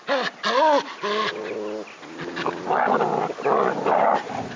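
Puppies at play: a few short, high, arching yelps and whines, then harsh, rough growling about halfway through, which is the loudest part.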